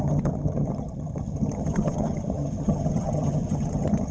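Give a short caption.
Mountain bike descending a rough dirt trail at speed: a continuous rattle and clatter of the frame, chain and tyres over roots and stones, over a heavy low rumble.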